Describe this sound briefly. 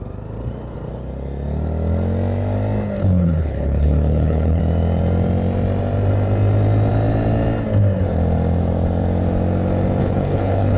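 Honda Monkey's single-cylinder engine pulling away and accelerating.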